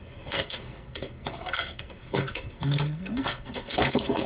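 Blister-carded nail products and a cardboard box being handled and rummaged through: a string of light plastic clicks, taps and crinkles.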